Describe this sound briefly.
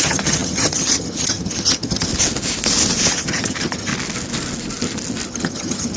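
Footsteps crunching on packed snow, soft and irregular.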